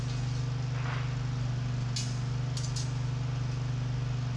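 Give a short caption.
A steady low machine hum, with scattered light metallic clicks and taps as steel hydraulic hard lines are handled and fitted.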